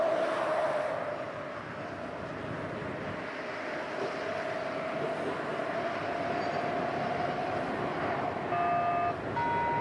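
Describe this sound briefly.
Double-stack intermodal freight cars rolling steadily over a steel girder bridge.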